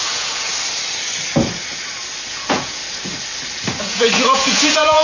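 Pieces of venison browning in hot oil in a pot: a steady sizzle, with two short knocks in the first half. A voice comes in over the sizzle near the end.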